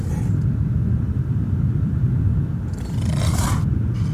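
A steady low rumbling drone, with a short hissing whoosh about three seconds in.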